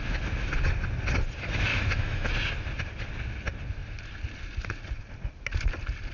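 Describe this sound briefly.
Downhill mountain bike ridden fast over rough dirt, heard from a camera on the bike or rider.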